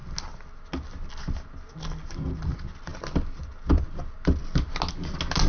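Plastic slime tub handled and its snap-on lid pried off, giving a run of small clicks and crinkling plastic, with a louder crackle near the end.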